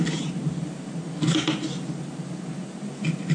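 Knife slicing a green bell pepper on a plastic cutting board: three sharp taps of the blade striking the board, the last and loudest near the end, over a low steady hum.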